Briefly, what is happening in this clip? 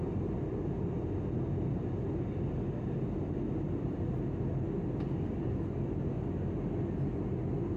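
Steady engine and airflow noise inside an airliner's passenger cabin in flight, deep and even.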